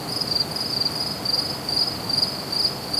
Ambiance Nature Night Cricket Calm Loop Stereo
Night Ambiance - Cricket, Calm - Loop
Gear : Sony PCM D100